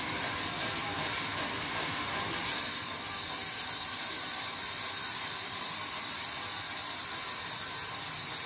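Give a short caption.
Large sawmill band saw running steadily, with a loud high hiss while its blade rips lengthwise through a mahogany log.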